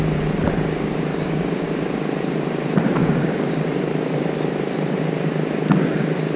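Steady low droning hum under a thin, high, continuous insect buzz, with four faint light clicks spread through.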